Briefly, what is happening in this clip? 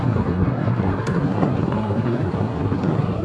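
Wind buffeting the microphone of a roof-mounted camera on a moving camper van, a heavy steady rumble mixed with road and tyre noise.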